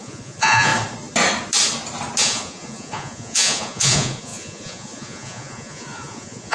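Kitchen cookware being handled: a string of sharp knocks and clatters, seven in all, the first with a brief ring.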